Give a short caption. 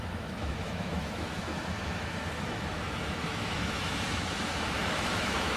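New Holland CX combine harvester with an eight-row Geringhoff corn header harvesting maize: a steady engine and machinery drone under load.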